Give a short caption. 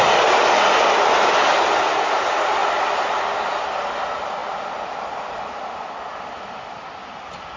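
Bulleid West Country class three-cylinder steam locomotive and its train passing close by at speed.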